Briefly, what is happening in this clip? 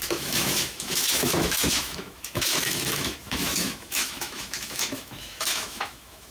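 Cardboard box being handled on a table: a string of short scuffs and knocks as the lifted-off lid is set down and the box is moved.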